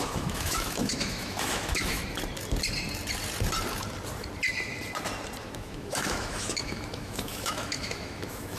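A string of irregular sharp knocks and thuds, several followed by short high squeaks. The loudest knock comes about four and a half seconds in, with a squeak of about half a second after it.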